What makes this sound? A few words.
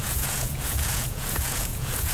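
scraping tool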